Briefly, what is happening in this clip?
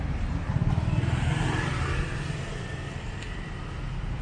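Slow city-street traffic.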